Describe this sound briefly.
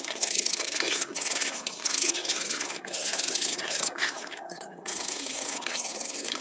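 A sponge scrubbing the white plastic frame of an Advan phone in a basin of soapy water.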